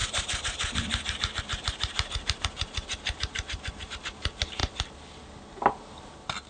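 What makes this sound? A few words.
sieve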